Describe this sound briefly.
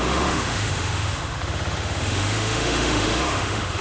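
Enduro motorcycle engine running as the bike is ridden off-road.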